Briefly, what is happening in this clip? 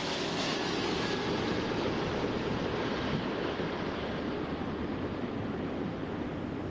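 Airbus A330-223 wide-body jet with Pratt & Whitney PW4000 turbofans flying low overhead on final approach.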